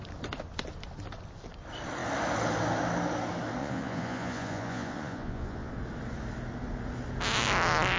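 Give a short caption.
Steady running noise of a vehicle, heard from inside the cabin.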